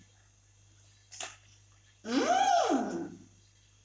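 A girl's wordless vocal exclamation, about a second long and loud, rising and then falling in pitch, about two seconds in, as she tastes sugar. A faint tap comes shortly before it.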